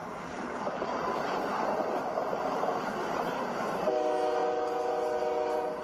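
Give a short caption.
A train running with a steady rumble and rattle.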